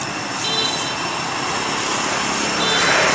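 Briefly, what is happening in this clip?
Outdoor ambience.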